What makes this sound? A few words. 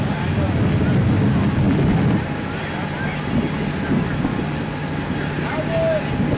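engine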